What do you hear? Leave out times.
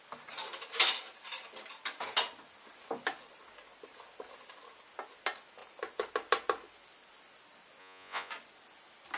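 Wooden spatula stirring and tapping against the inner bowl of a Lentel multicooker: irregular sharp clicks and knocks.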